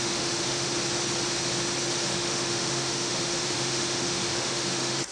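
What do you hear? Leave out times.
Steady workshop room tone.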